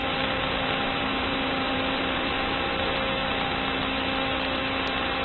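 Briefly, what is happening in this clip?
Steady hiss with several constant humming tones: static and electrical interference on the audio channel of an analog FPV video link, carrying no real sound from the quadcopter.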